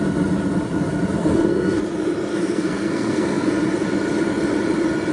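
Homemade drum furnace firing for melting copper: a loud, steady rushing noise with a low hum, unbroken throughout.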